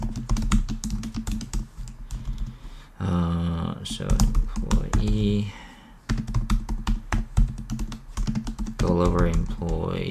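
Rapid typing on a computer keyboard, a dense run of keystroke clicks that pauses twice for a few short murmured vocal sounds in the middle and near the end.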